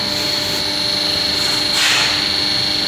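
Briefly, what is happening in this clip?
Electric hydraulic power pack of a drum lifter running steadily as the lift raises its carriage.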